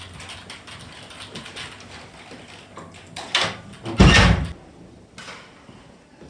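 A door closing: a sharp knock about three and a half seconds in, then a heavy thump that is the loudest sound.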